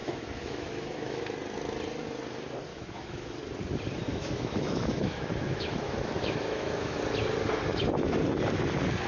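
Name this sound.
vehicle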